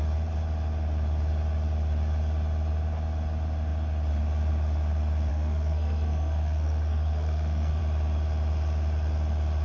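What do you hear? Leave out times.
Diesel engine of a Kubota mini excavator running steadily with a loud, even low hum.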